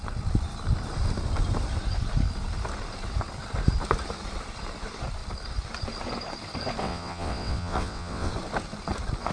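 Mountain bike descending a dirt forest singletrack: a low rumble of the tyres and bike over rough ground, with frequent sharp rattles and knocks from the bike.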